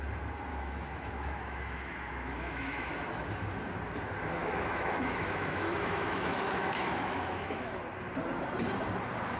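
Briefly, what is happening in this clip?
Steady mechanical background noise of a car service bay.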